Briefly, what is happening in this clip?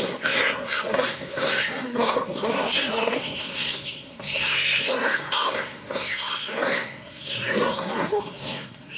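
Young macaque screaming over and over in distress as adult macaques hold it down, in quick, irregular, high-pitched cries.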